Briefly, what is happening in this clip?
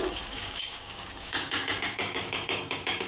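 A steel spatula scraping and knocking against a kadai as a thick mutton-and-potato curry is stirred and browned, in a quick run of strokes.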